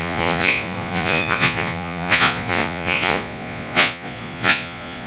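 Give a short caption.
Butcher's large knife chopping beef on a wooden log chopping block.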